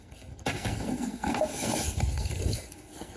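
Plastic bags and discarded items in a dumpster rustling and knocking as a hand rummages through them, busiest in the middle of the stretch.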